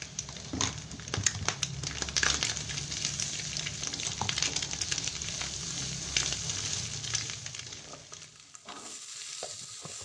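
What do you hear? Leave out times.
Food sizzling in hot oil in a metal wok, with a wooden spatula scraping and knocking against the pan as garlic and scrambled egg are stirred.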